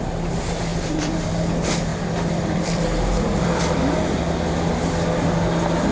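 Car driving, heard from inside: a steady low engine hum with road noise and a few faint clicks.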